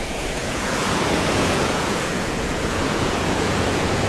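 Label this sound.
river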